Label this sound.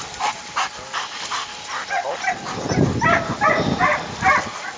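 dog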